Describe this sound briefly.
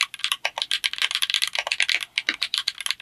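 Mechanical keyboard with Akko V3 Cream Blue Pro tactile switches on an FR4 plate in an aluminium case, under ABS double-shot Cherry-profile keycaps.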